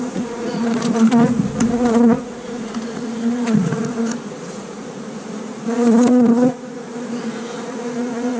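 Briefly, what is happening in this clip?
Honey bees buzzing around the microphone, the hum swelling and fading over and over as bees fly close past. A few sharp knocks sound in between.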